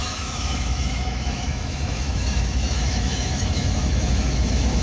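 Class 37 diesel locomotive's English Electric engine running with a low steady rumble, slowly growing louder.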